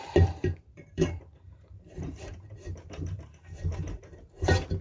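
Crankshaft of a 1953 NSU Konsul 500 cc engine being fitted into its main bearing in the crankcase half: a few sharp metallic knocks, the loudest about half a second in and another near the end, with rubbing and handling noises between. It slides in quite easily, which the mechanic finds looser than he would like.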